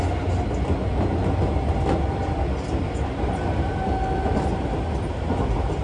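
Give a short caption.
Keisei 3400 series electric train running at speed, heard from inside the car by the doors: a steady rumble of wheels on rail, with the clickety-clack of occasional rail joints.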